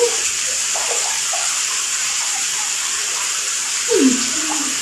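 Water running steadily in a bathroom shower, a constant hiss. A woman's voice sounds briefly at the very start and again, in a short sliding hum, about four seconds in.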